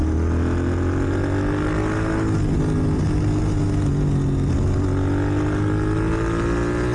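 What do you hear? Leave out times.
Royal Enfield Continental GT 650's parallel-twin engine through a Red Rooster aftermarket exhaust, accelerating under way.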